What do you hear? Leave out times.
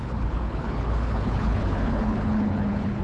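Highway traffic passing close by: motor scooters and heavy trucks, among them a container semi-trailer, with a steady mix of engine drone and tyre noise that swells and eases as each vehicle goes past.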